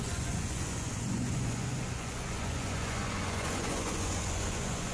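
Road traffic: a steady hum of engines that swells as a vehicle goes by about three and a half seconds in.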